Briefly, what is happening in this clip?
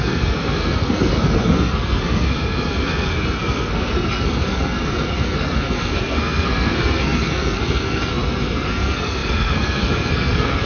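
Freight train's long rake of hopper wagons running past at speed: a steady, loud rumble of steel wheels on the rails.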